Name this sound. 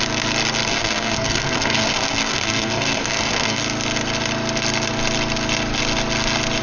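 arc welding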